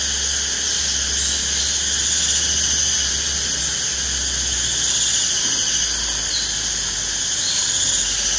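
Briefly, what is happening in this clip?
Steady, high-pitched insect chorus of forest ambience.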